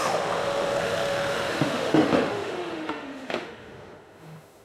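Festool TS55 track saw fitted with a 12-tooth Panther rip blade, switched off at the end of a cross cut and spinning down, its whine falling in pitch over about three seconds as it fades. Two knocks sound about two and three and a half seconds in.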